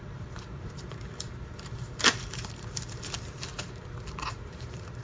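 Plastic shrink wrap being peeled and crinkled off a hardcover album: scattered faint crackles, with one sharper crackle a little over two seconds in.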